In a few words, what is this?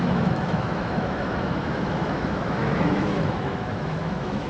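tram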